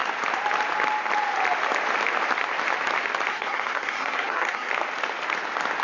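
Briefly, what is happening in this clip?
Large audience applauding steadily in a theatre hall.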